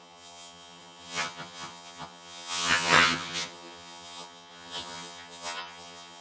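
Irregular knocks and rustles from gear being handled, with a louder noisy clatter about two and a half seconds in and a few lighter knocks afterwards.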